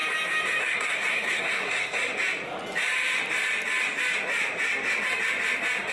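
Competition duck call imitating a mallard hen, blown into a microphone in a fast run of short quacking notes, with a brief break about two and a half seconds in before the calling picks up again.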